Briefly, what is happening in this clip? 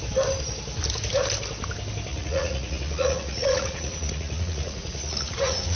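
Outdoor ambience with a steady low rumble of wind on the microphone.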